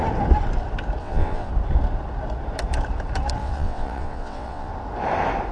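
Wind rumbling on the microphone of a bicycle-mounted action camera while riding along a city street, with steady road noise. A few sharp ticks come about two and a half seconds in, and a brief rush of noise near the end.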